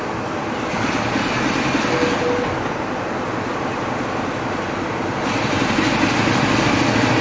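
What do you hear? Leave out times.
Passenger train running along the line, heard from an open carriage window: a steady rumble of the coach wheels on the track.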